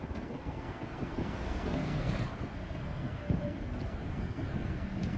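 Road traffic passing beside a roadside stall, a steady rumble with a swell around two seconds in, as of a vehicle going by.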